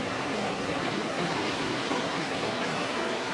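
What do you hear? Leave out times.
Surf breaking offshore and small waves washing up over the sand at the water's edge.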